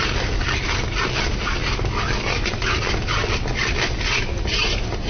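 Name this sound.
spatula scraping pan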